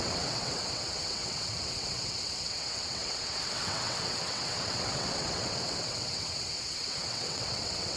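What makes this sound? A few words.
sea waves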